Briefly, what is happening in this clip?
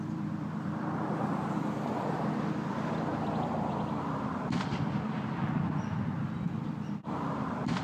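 Hustler Super Z zero-turn ride-on mower's engine running steadily at speed, growing louder as the mower comes closer.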